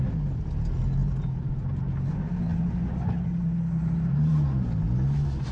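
Off-road vehicle's engine running under load, heard from inside the cabin while driving over rough marshy ground. The engine note falls and then climbs again about four and a half seconds in as the throttle is eased and reapplied.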